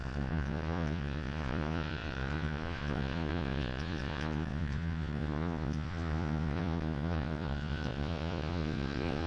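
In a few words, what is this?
zipline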